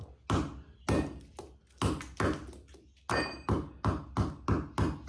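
Club hammer striking a screwdriver and a scrap light ballast on a brick, smashing the steel off the ballast to free its copper winding. About a dozen sharp blows, quickening from about two a second to about three a second. One blow about halfway through leaves a brief metallic ring.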